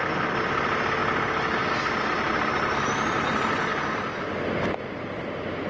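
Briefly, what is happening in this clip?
Semi-truck diesel engine idling up close, a steady loud run.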